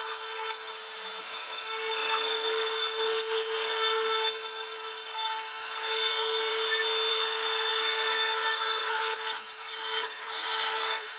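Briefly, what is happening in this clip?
Compact trim router running at full speed with a steady high whine, its bit cutting into a plywood blank as the copy-carver carriage traces a pattern. The cutting noise rises and falls unevenly with the hand feed.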